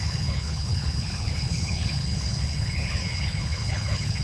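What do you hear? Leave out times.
Outdoor ambience of insects giving a steady, high-pitched drone, over a constant low rumble.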